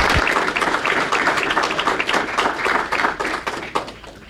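Congregation applauding, the clapping thinning out and fading away until it cuts to silence near the end.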